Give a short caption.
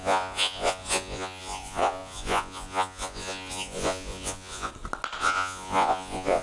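A piece of white slate bitten and chewed right at a clip-on microphone.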